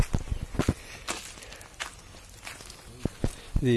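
Footsteps of a person walking on the forest floor: irregular steps, busiest in the first second, thinning out midway, then picking up again near the end.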